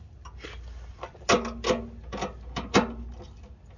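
Hand wrench working nuts on a car's underside: a handful of sharp metal clicks and clinks, a few with a short ring, spaced about half a second apart.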